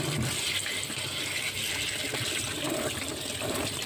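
Tap water running onto a bunch of Thai sweet basil in a plastic basin, splashing as a hand swishes the leaves. There is a single knock about half a second in.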